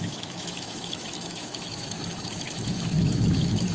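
Steady background noise with no words, and a low rumble that swells briefly about three seconds in.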